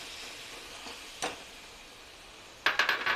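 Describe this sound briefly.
Steel spoon stirring a thick spiced tomato masala that sizzles gently in a steel kadhai.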